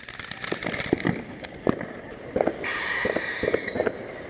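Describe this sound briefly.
Ground fountain fireworks burning with a steady hiss.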